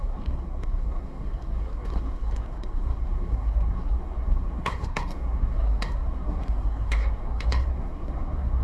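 Tongs stirring glass noodles in a stainless steel pot of simmering mala tang broth, clicking sharply against the pot several times about halfway through, over a steady low hum.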